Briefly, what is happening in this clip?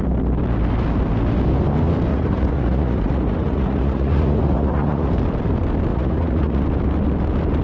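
Strong wind buffeting the microphone of a camera carried aloft on a kite line.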